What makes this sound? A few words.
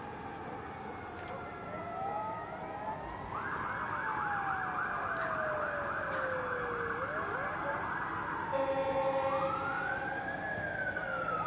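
siren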